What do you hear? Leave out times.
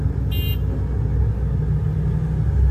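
Heavy diesel engines of a Komatsu HB205-1 hybrid excavator and a dump truck running steadily as the excavator loads soil into the truck.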